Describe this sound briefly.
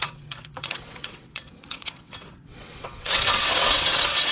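Metal hardware clicking and clinking as it is handled.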